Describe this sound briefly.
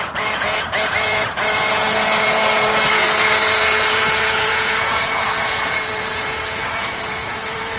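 Electric motor of a toy-grade RC speedboat on LiPo power, running at speed with a steady high whine over a hiss.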